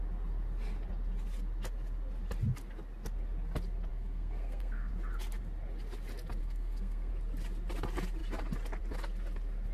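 Wooden sticks strung with eulachon being handled and set onto the smokehouse's wooden rails: scattered light clicks and knocks of wood on wood over a steady low hum.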